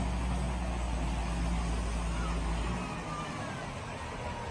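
A motor vehicle's engine running with a steady low drone over constant noise. The drone drops away about two and a half seconds in.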